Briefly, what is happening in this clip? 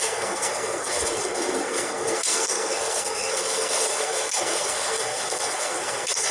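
Four short, sharp clinks of a hand-held ceramic bowl and dish being handled while toppings are sprinkled onto a foil tray of food, over a steady low hiss.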